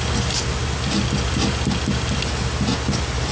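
Nib pen writing on paper: faint, short scratching strokes at an uneven pace as a word is written out.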